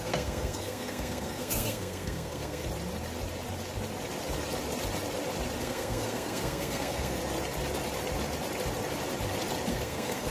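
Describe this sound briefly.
Chicken curry gravy sizzling steadily in a pot on the stove.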